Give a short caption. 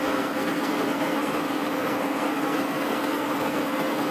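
Face-milling cutter on a GMTK Accuracer vertical mill-turn machine cutting across a steel block.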